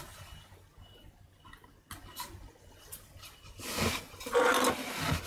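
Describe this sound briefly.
A few faint knife clicks on a wooden print block.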